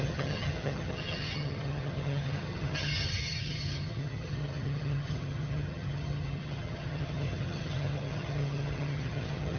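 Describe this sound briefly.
Double-stack intermodal well cars rolling past, with a steady heavy rumble of steel wheels on rail and clicks over the rail joints.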